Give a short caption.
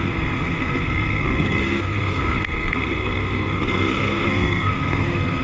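Dirt bike engine running under load on a dirt trail, revving up and dropping again and again as the rider rolls on and off the throttle and shifts gears.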